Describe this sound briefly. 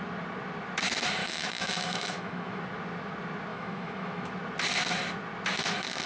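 Electric arc welder laying three short tack welds on thin sheet steel, each a brief crackling buzz.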